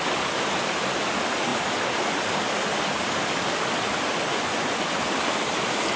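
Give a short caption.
Mountain river rushing over rocks and small rapids: a steady, even rush of white water.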